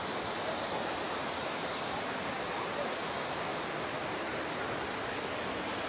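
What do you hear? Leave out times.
Steady, even rush of the Todtnau waterfall, mountain water falling over rocks.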